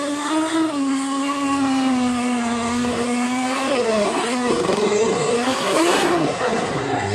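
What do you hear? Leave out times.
A drift car's engine revving hard, its pitch wavering up and down with the throttle, over the squeal of sliding tyres.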